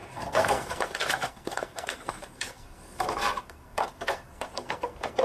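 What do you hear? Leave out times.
Hollow 3D-printed PLA plastic fuselage sections being handled and pushed together: irregular clicks, taps and short scrapes of thin plastic against plastic.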